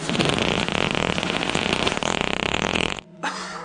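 A long, buzzing fart noise lasting about three seconds that cuts off suddenly, followed by a faint low hum.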